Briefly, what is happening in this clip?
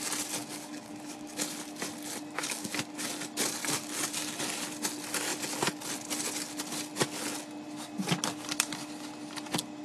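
Clear plastic product bags crinkling and rustling, with many quick, irregular clicks and taps, as barcode labels are peeled off a sheet and pressed onto the bagged items. A steady low hum runs underneath.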